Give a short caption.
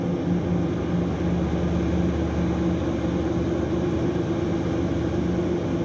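Heavy diesel engines of a Hitachi EX3600 mining excavator and the haul truck it is loading, running steadily under load as the excavator digs, swings and dumps: a continuous deep drone whose pitch wavers slightly as the machine works.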